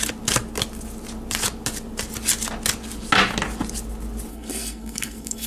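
A deck of oracle cards being shuffled by hand: a run of short, crisp card flicks and snaps, the loudest a little past halfway.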